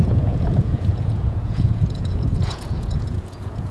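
Wind buffeting the microphone, a low rumble that eases off through the second half, with light scattered footsteps on pavement.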